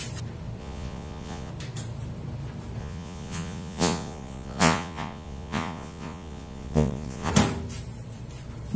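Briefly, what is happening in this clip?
Stainless sheet-metal outer cover of a microwave oven being worked loose and slid off its chassis.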